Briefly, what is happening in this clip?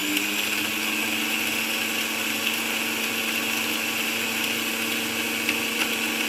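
Countertop blender with a glass jar grinding dry ingredients to a powder.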